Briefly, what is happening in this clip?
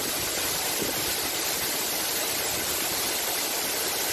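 Two tall waterfalls plunging onto a shallow rock pool, a steady, even rush of falling water.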